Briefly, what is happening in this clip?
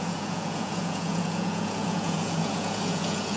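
Engines of small crawler tractors running as they work a wet rice paddy.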